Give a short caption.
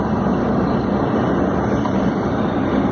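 Steady engine and road noise of a vehicle driving along a dirt track, heard from inside the cab.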